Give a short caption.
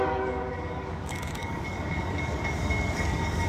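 CSX freight locomotive's multi-note air horn sounding five blasts, long, long, long, short, long, ending in the standard long-long-short-long grade-crossing signal.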